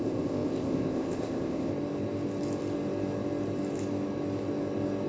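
A steady hum holding a few fixed tones, with a couple of faint dry crackles as dried tobacco leaves are handled.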